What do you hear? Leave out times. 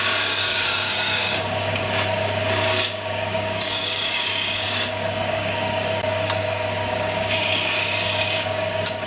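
A gouge cutting a small spindle of pale wood spinning on a wood lathe.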